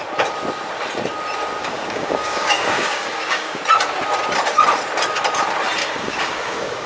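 Komatsu excavator working on a steel rock gondola: scattered metallic clanks and knocks, the two loudest about three and a half and four and a half seconds in, while a back-up alarm beeps repeatedly through the first half.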